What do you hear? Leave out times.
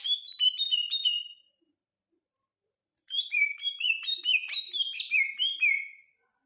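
Green leafbird (cucak ijo) singing loudly in bursts: fast runs of varied whistled notes, mixed with short harsh rasping notes, with brief pauses between phrases.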